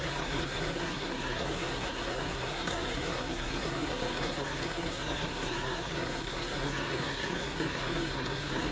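A 2000 Honda Civic's D16Y8 1.6-litre SOHC VTEC four-cylinder engine idling steadily, warmed up with the thermostat open while air is bled from the cooling system.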